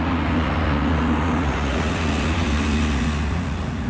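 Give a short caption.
Steady roar and hiss of vehicle engine noise.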